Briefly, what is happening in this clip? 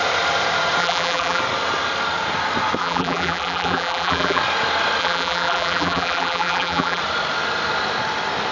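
Mercedes-Benz ML320's 3.2-litre V6 idling steadily.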